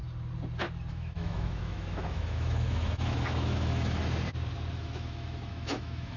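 Wooden cabinet panels knocked down onto a workbench, two sharp knocks about a second in and near the end, over a steady low mechanical hum that swells for a few seconds in the middle.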